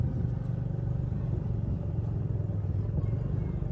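Motorcycle engine running steadily under way, with a continuous low drone.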